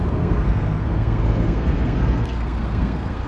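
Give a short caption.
City street ambience with road traffic.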